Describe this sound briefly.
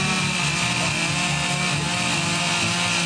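A Stihl two-stroke chainsaw engine running throughout.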